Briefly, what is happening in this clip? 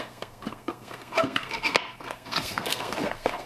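Cardboard box being opened and handled by hand.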